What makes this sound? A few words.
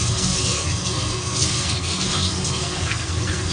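water tap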